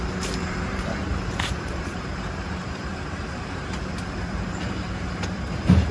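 Steady low outdoor rumble of road traffic with a held hum and a few faint footstep clicks. A short thump about five and a half seconds in, the loudest sound, comes as a man goes in through the entrance door.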